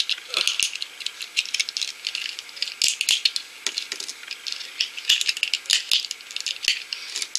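Thin plastic shell of a Hatchimals CollEGGtibles toy egg being cracked and peeled off by hand: irregular crackles and sharp snaps, close up.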